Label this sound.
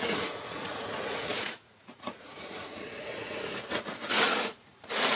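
utility knife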